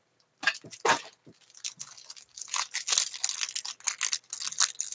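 A trading-card hanger box being torn open and its stack of cards handled: short rips, crinkles and card rustles, scattered at first and busier from about halfway in.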